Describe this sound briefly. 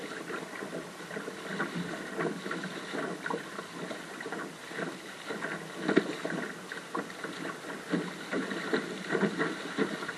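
Water rushing and slapping against the hull of a small sailing dinghy under way through chop, with irregular splashes and spray.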